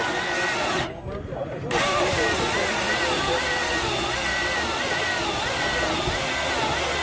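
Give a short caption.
Cordless Milwaukee chainsaws cutting through logs: a high electric motor whine with chain noise. The pitch dips again and again as the chain bites into the wood and the motor slows under load.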